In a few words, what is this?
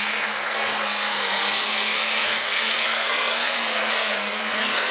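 tractor engine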